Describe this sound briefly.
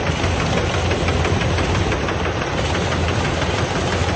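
Kubota DC-105X combine harvester running steadily under load as it cuts and threshes rice, its diesel engine and threshing machinery making a dense, continuous low drone.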